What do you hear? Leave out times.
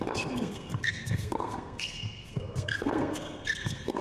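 Tennis rally.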